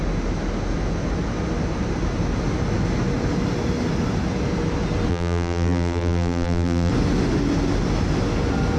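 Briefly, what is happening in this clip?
Electric DB regional train of red double-deck coaches running along a station platform.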